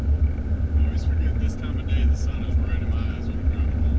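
Steady low rumble of a car's engine and road noise, heard from inside the cabin while driving.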